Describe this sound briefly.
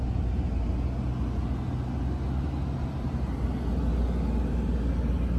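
C8 Corvette V8 engines running at low speed and idle, heard from inside a Corvette's cabin.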